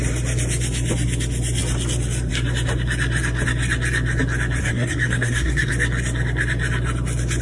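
Manual toothbrush scrubbing teeth: a steady, rapid scratchy rubbing of bristles, over a steady low hum.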